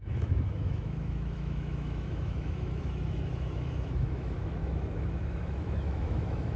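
A motor vehicle engine running steadily with a low drone. The sound drops out briefly about a third of half a second in.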